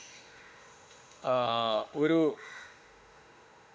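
A man's voice: a long drawn-out 'aah' about halfway through, then a short word, over a low steady outdoor background.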